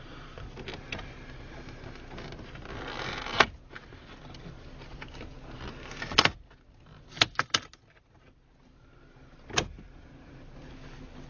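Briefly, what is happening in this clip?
Center dash trim bezel being pried and pulled out by hand: a series of irregular sharp snaps, clicks and creaks as its clips and the glue holding it let go, with rustling in between.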